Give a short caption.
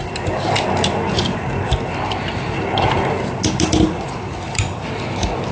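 Small plastic clicks and knocks of a Transformers Combiner Wars Deluxe Firefly action figure as its parts are turned and snapped into robot mode by hand.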